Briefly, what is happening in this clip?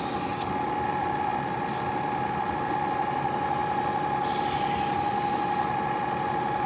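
Tradesman Edge belt grinder running with a steady whine while a knife blade is drawn across the moving abrasive belt in four grinding passes, each a rasping hiss.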